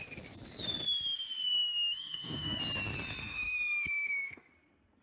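Whistling ground firework going off: a loud shrill whistle that falls slowly in pitch over about five seconds over a rushing hiss with a few cracks, then cuts off abruptly.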